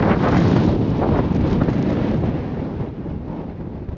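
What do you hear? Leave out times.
A gust of wind buffeting the camera microphone.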